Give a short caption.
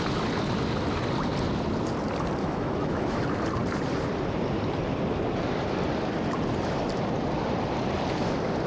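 Steady rushing of a shallow river rapid running over rocks, growing gradually a little louder.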